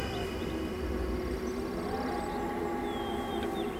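Film background score: a quiet, sustained chord held steady, without a beat.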